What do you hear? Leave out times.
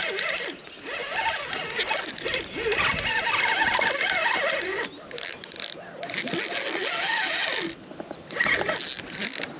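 Spinning reel worked against a big fish on the line: gears cranking and the drag ratcheting in stretches, with short breaks between them.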